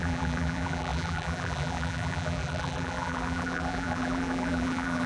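Steady machine hum: a constant low drone with a few fainter higher tones, from motorized equipment running in the neighborhood.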